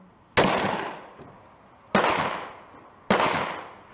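Three shots from a Glock 30 .45 Auto pistol firing 200-grain Speer Gold Dot +P rounds, a second or so apart, each sharp crack trailing off in a long fading echo.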